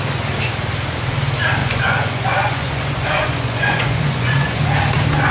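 Sharp clicks as the driver airbag/horn pad is pressed into the hub of a carbon-fibre steering wheel: one about three and a half seconds in, then two louder ones near the end. A steady low hum runs underneath.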